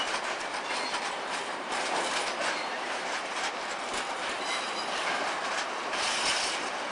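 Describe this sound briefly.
A Class 47 diesel locomotive hauling a container freight train passes.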